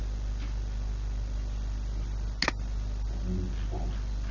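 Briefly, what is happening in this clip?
Computer mouse clicking: four single sharp clicks at uneven intervals while dropdown menus are opened and options chosen, over a faint steady hum.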